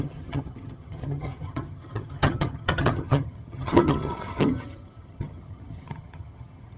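Metal cabinet of a Heathkit IG-42 signal generator being slid off its chassis by hand: a run of knocks, scrapes and clunks, loudest in the middle, then quieter toward the end.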